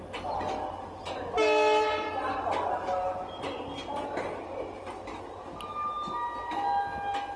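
Express train coaches rolling past at close range, the wheels clattering over rail joints in a steady run of clicks. A loud train horn blast sounds about one and a half seconds in, lasting under a second.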